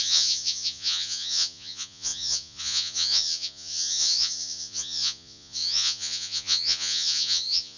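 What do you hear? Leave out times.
Bird-lure recording of many small birds chirping and twittering at once, a dense, high, unbroken chatter.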